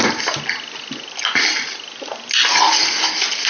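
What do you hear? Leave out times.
A man speed-eating quark-apple cake: irregular chewing and mouth sounds.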